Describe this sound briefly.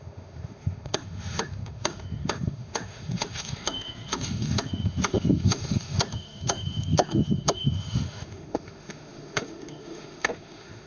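Hatchet blows on pine wood.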